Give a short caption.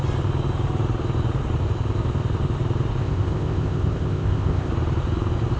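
Idling engines of motorcycles and a bus in stalled traffic: a loud, steady low rumble.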